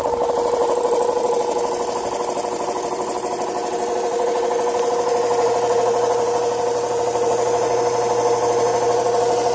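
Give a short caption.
1965 DeVilbiss air compressor running steadily: its 1/2 HP electric motor drives the piston pump through a V-belt, giving a rapid, even pumping chatter over a steady hum.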